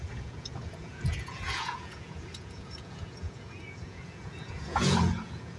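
Steady low road and engine rumble inside the cab of a moving pickup truck, with a few small clicks and one brief louder rush of noise about four and a half seconds in.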